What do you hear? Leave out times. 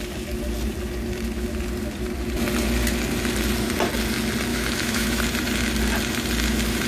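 Marinated LA galbi beef short ribs sizzling as they fry in a hot pan, a steady crackling hiss.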